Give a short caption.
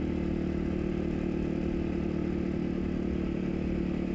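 Dirt bike engine running steadily under way.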